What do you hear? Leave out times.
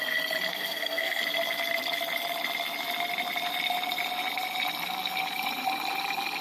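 Water pouring into a tall glass measuring cylinder.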